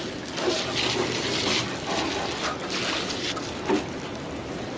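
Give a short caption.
A few handling knocks and rustles.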